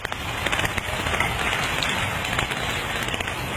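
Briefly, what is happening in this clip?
Eastern bluebirds bathing in a concrete birdbath: a steady patter of splashing water and fluttering wings.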